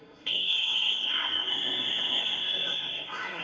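A loud, shrill, steady alarm-like tone starts suddenly about half a second in and holds without a break, over men's voices in a large hall.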